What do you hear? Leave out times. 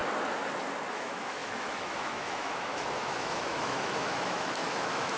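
Street traffic.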